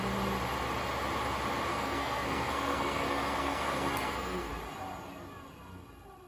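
Treadmill DC motor spinning a flywheel, running steadily at half speed, then a click about four seconds in as the power is cut with a 2-ohm braking resistor across its leads; the motor's whir falls in pitch and fades as it brakes to a stop.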